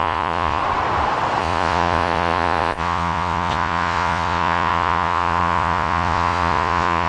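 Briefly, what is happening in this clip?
Steady freeway traffic noise: the tyre and engine roar of vehicles passing close by, with a low engine hum underneath.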